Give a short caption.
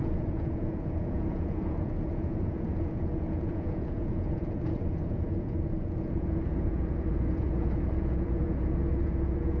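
Loud steady engine and road noise of a moving vehicle, recorded by its dashcam inside the cab.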